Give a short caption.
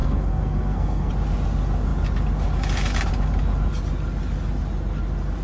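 Steady low hum inside a parked car's cabin.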